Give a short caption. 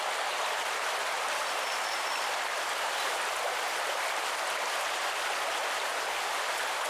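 Small forest brook running: a steady, even rush of flowing water.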